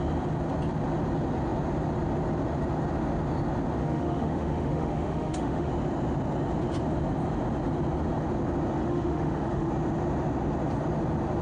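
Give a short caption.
Steady cabin noise inside an Airbus A320 in flight: a constant rush of engine and airflow noise with a low, even hum underneath.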